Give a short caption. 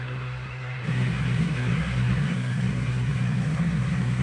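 Tractor engine running steadily under load while pulling a manure spreader on a hydraulic drive-axle trailer across a slope. It grows gradually louder.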